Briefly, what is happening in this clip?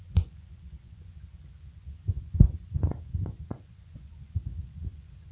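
A tabby cat licking its fur close up.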